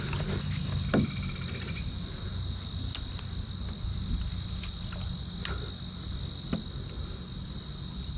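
Steady high-pitched insect chorus, with a few sharp clicks or taps scattered through it, at about a half, two and a half and five and a half seconds in.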